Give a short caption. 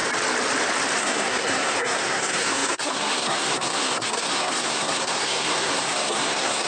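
Shallow rocky river flowing over stones: a steady murmuring rush of water.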